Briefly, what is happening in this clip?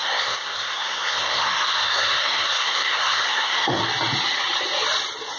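Steady hissing sizzle of spice paste frying in oil as grated raw papaya is tipped into the pan.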